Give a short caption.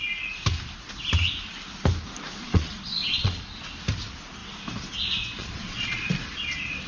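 A songbird chirping in short, repeated high phrases.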